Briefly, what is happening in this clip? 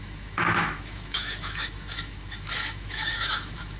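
A glass bowl knocks down onto the counter.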